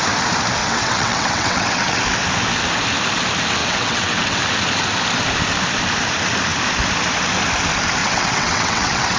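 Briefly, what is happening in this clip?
Shallow stream pouring over a low rock ledge in a small cascade: a steady rush of falling water.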